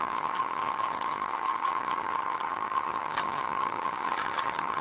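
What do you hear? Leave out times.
Ride noise from a bicycle rolling along a paved path, picked up by a camera mounted on the bike: a steady hiss with a constant high whine and a few scattered small clicks and rattles.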